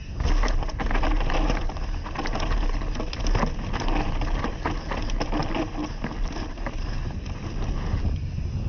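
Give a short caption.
Mountain bike descending a dirt trail at speed, its tyres rolling and skidding over dirt, rocks and roots, and the bike clattering over bumps in quick, irregular knocks.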